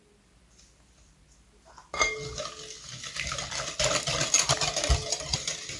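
Metal wire whisk beating a liquid batter in a glass bowl: rapid clinking and scraping of the wires against the glass, starting about two seconds in with a ringing clink.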